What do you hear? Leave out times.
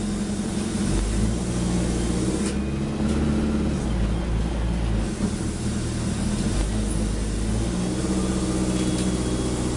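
Ikarus 405 city bus under way, heard from inside the passenger cabin: its engine and drivetrain run with the engine note stepping up and down as the bus pulls away and slows. There are a few short stretches of hiss.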